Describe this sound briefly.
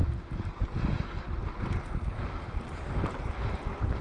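Wind buffeting the microphone of a camera riding along on a mountain bike on dirt singletrack, over the uneven, jolting rumble of the tyres and bike on the rough trail, with a few faint ticks and rattles.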